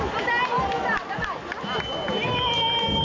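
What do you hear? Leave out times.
Spectators' voices calling out and talking over each other as a runner reaches the finish of a road race.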